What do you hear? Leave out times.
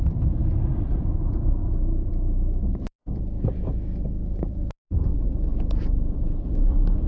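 Steady low rumble of a car's engine and tyres on the road, heard from inside the cabin while driving.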